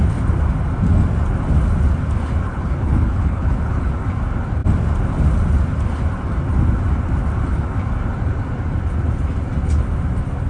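Steady running noise of a guided bus under way, heard from inside: a deep engine and running-gear rumble with a smooth, even hiss over it.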